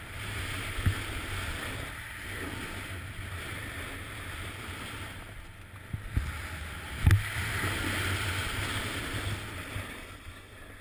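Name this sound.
snowboard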